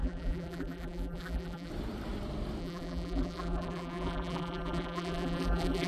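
A truck's engine running close by over steady street noise, growing louder and brighter toward the end.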